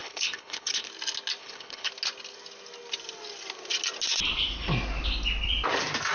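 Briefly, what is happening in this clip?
Busy clatter of metal bar clamps and hand tools knocked and handled on a workbench as a timber tabletop is glued up and clamped: many quick taps and knocks, some of them metallic.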